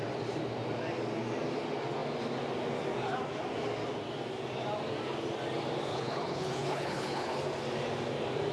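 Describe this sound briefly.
A pack of dirt-track modified street race cars running hard around the oval, their engines in a loud, steady drone. The pitch rises and falls now and then as cars pass through the turns.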